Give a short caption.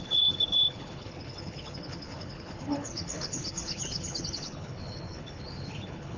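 Small songbirds singing.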